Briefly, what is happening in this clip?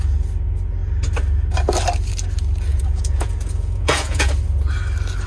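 A metal Pokémon card tin being opened and handled: a few knocks and clicks from the tin and its lid.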